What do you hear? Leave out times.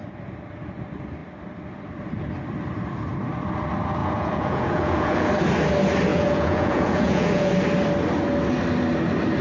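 A 3ES5K 'Ermak' electric locomotive hauls a container freight train up and past at close range.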